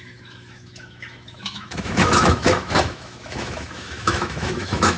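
Stainless steel dog bowl handled over a kitchen sink. Quiet for about two seconds, then a run of sharp metal clanks and knocks, four in quick succession and a few more after.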